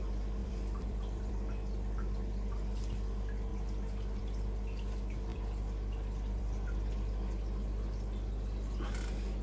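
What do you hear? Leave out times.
Reef aquarium running: a steady low hum from the tank's equipment under water trickling and dripping.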